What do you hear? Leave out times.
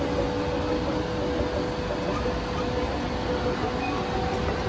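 Mumbai suburban electric local train running on the rails, a steady rumble with a constant hum.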